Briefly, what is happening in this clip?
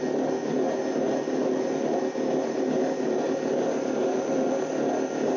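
Milling machine with a gear cutter taking a pass through a gear blank held in a dividing head.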